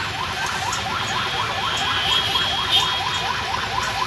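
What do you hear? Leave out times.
Busy road traffic with vehicle horns honking.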